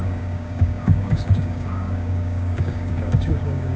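Computer keyboard being typed on: a quick run of separate keystrokes, a pause, then a few more, over a steady low electrical hum.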